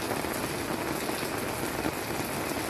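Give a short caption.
Steady monsoon rain pattering on leafy garden plants, with two brief dull knocks.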